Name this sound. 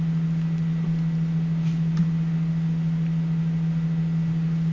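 mouse click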